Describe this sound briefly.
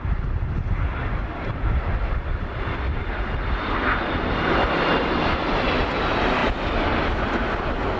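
Boeing 777-200 airliner's twin jet engines on landing: a high fan whistle over a broad rushing roar as the plane comes in, touches down on a wet runway and rolls out.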